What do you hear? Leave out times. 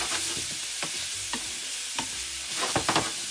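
Shrimp sizzling in olive oil in a nonstick frying pan, a steady hiss, with a wooden spoon knocking and scraping against the pan at irregular intervals as they are stirred.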